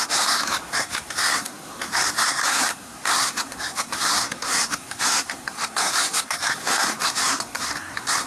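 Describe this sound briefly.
A stick of white chalk scratching and rubbing across a toned canvas panel in many short, irregular strokes, sketching the outline before painting.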